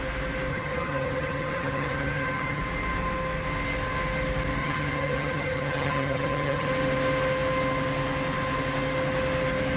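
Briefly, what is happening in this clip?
Machinery of a tofu cat-litter production line running: a steady electric-motor hum with a whine and the rumble of conveyors.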